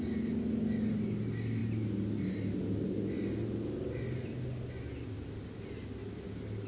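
Three twin-engined propeller aircraft flying over in formation, a steady low engine drone that slides slightly down in pitch and eases off gradually after peaking just over half a second in. Short high chirps repeat about twice a second over it.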